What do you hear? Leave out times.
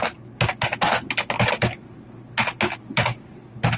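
Computer keyboard being typed on.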